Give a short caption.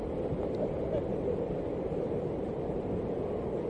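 Muddy flash-flood torrent rushing, a steady low churning roar of fast water with no let-up.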